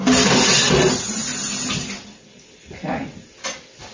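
A kitchen tap runs in a steady rush for under two seconds and is then shut off, leaving a few faint knocks.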